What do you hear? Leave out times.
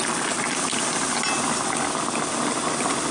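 Pasta water boiling in a metal pot on a small pocket stove, a steady bubbling.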